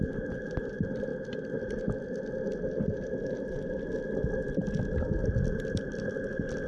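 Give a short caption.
Underwater sound.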